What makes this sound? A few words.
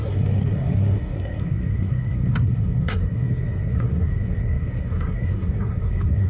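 engine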